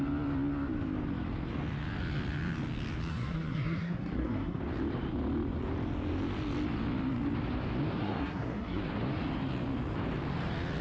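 Motocross bike engine heard onboard at race pace, its revs rising and falling continually over ruts and jumps.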